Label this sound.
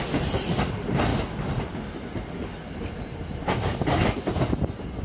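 commuter train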